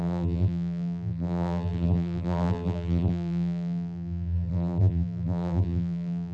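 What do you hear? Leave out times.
Hyundai Accent's four-cylinder engine revved through an aftermarket catback exhaust. There are a couple of longer revs early.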